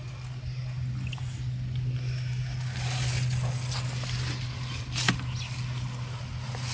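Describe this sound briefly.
Light rustling and small handling clicks.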